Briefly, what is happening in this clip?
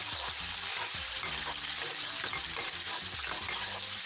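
Chopped onions, curry leaves and green chillies sizzling in hot oil in a nonstick wok.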